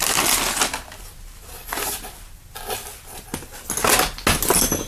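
Rummaging through a box of small tools and parts: scattered clicks, light rattles and rustling, with a few sharper clicks about three and a half seconds in.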